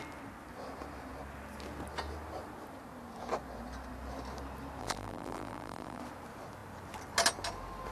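A few light metallic clicks as channel-lock pliers and a hand work a hydraulic quick coupler's fittings, loosening it to relieve trapped line pressure. They come over a low, steady rumble.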